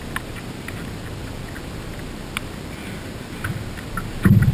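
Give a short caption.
Stand-up paddleboard paddle strokes on calm lake water.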